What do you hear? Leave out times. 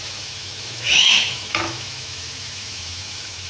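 Donuts deep-frying in hot oil in a metal pan: a steady, quiet sizzle.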